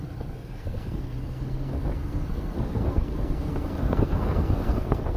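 Motorcycle running along a road with wind buffeting the microphone over the engine, growing gradually louder as it gathers speed.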